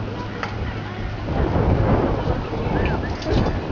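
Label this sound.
wind noise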